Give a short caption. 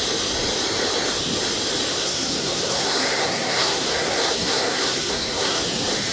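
Hose-type pet dryer blowing a steady hiss of air onto a cat's fur.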